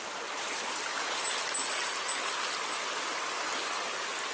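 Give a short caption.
Shallow stream running over stones, a steady babbling of water.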